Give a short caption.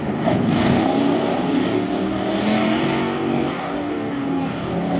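Mud truck engines revving hard, their pitch climbing and dropping again and again as they accelerate through a mud pit. Sharp spattering noise comes with the flying mud.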